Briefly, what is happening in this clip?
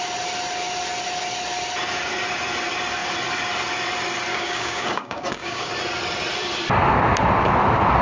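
Horizontal metal-cutting bandsaw running steadily, its blade sawing through the cast iron horn of a 55 lb anvil.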